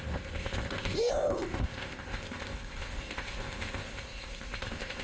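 Mountain bike descending a rocky dirt trail at speed: steady wind rush on the microphone with tyre rumble and light rattling clicks. About a second in there is one short whoop that rises and then falls.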